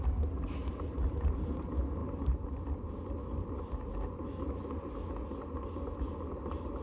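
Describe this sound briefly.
Steady road rumble and wind buffeting picked up by a bicycle-mounted camera as the bike rolls over rough, cracked asphalt.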